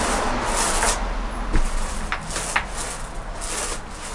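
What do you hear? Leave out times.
A small paint roller rolled back and forth over a flat cabinet door, laying on wet grey paint: soft, repeated rubbing strokes.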